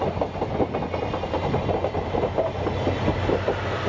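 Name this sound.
steam train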